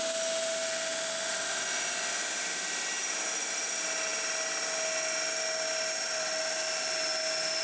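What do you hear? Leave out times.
Electric abrasive belt tube notcher running steadily, its belt grinding a notch into a steel tube, with a constant hum under a harsh high hiss.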